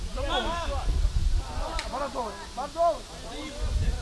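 Distant shouts and calls of players on a football pitch, over a steady low rumble, with one sharp click about halfway through.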